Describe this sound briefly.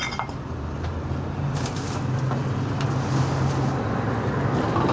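Rubbish being sorted by hand: plastic bags rustling and being handled.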